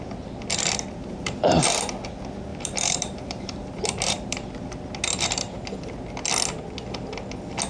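Socket ratchet wrench clicking in short spells as it is swung back and forth on a bolt. A brief falling-pitch sound about one and a half seconds in is the loudest moment.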